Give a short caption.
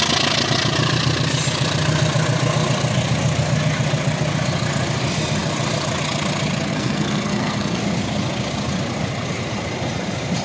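KAI diesel-electric locomotive working hard under heavy load as it pulls a passenger train away up a rising grade, its engine growing louder as it approaches and passes.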